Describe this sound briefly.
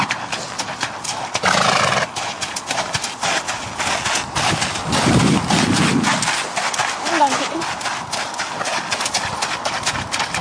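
A horse's hoofbeats on a wet, muddy sand arena as it trots and canters under a rider, with a few short vocal sounds scattered through.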